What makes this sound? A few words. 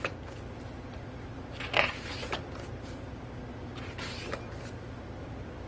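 book pages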